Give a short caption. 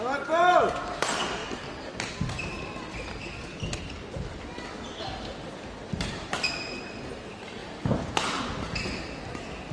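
Badminton play in a large sports hall: sharp racket strikes on the shuttlecock and players' shoes squeaking and tapping on the court floor, over voices and shouts echoing around the hall.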